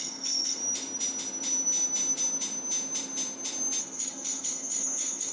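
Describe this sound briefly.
A pure sine test tone sweeping slowly and steadily upward in pitch, used to probe the concrete pyramid's acoustic resonances. Underneath it run a steady low hum and a fast, even ticking.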